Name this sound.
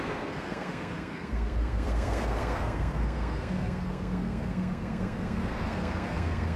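ocean waves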